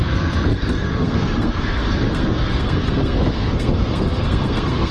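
Strong wind buffeting the microphone of a motorcycle rider's camera at road speed, a steady heavy rumble, with the Honda X-Blade's engine and tyre noise mixed in underneath.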